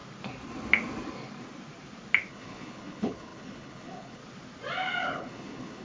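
A few sharp clicks and taps from a smartphone being handled and tapped, the two loudest about a second and two seconds in. About four and a half seconds in comes a short, high call that rises and falls in pitch.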